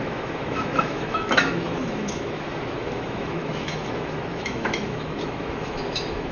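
Scattered light clinks and taps of metal as hands work at a brass idol standing in a metal plate, a few short ticks with the most near a second in, over a steady low background.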